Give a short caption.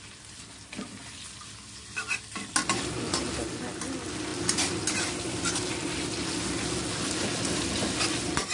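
A metal spatula clicks a few times against a wok.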